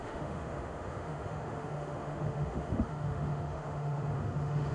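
Kobelco SK380SR excavator's diesel engine running steadily, a low steady hum setting in about a second in.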